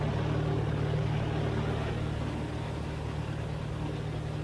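Maule bush plane's piston engine and propeller running at takeoff power as a steady, loud drone during a short-field takeoff roll on a grass strip.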